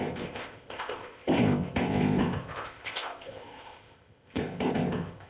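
Several separate knocks and thuds of kitchen containers or utensils being handled and set down, the loudest about one to one and a half seconds in and another near four and a half seconds in.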